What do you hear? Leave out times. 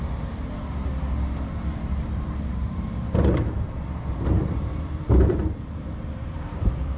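Distant excavator diesel engines running with a steady low drone.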